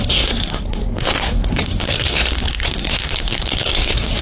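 Clear plastic bags of LEGO pieces crinkling irregularly as they are pulled out of a cardboard box and handled.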